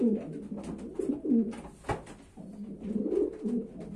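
Racing pigeons cooing: a run of low, warbling coos one after another, with a sharp click at the start and another about two seconds in.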